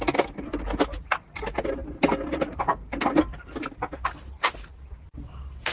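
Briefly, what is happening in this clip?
Fast-forwarded sound of a screwdriver taking the screws out of an inverter's metal cover: a quick, irregular run of small metallic clicks and clinks.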